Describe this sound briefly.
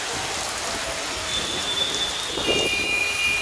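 Heavy rain falling on a street: a steady hiss of rain on the road surface.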